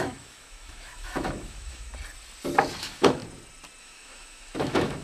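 Timber beams knocking against a wooden house frame as they are handled and set in place: several separate, irregular wooden knocks and thuds, the loudest a little past halfway.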